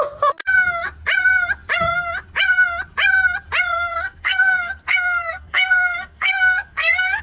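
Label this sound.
dog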